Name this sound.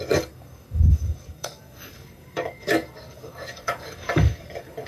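metal parts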